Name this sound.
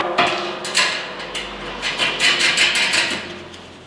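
metal parts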